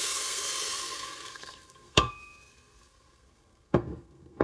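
Milk poured from a glass measuring cup into the hot stainless-steel inner pot of an Instant Pot onto sautéed steel-cut oats, a steady hiss as the milk hits the hot pot, fading out about two seconds in. Then a sharp clink with a brief ring, and two duller knocks near the end.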